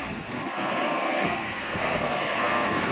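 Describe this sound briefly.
A Gulfstream business jet's twin turbofan engines climbing out overhead after takeoff.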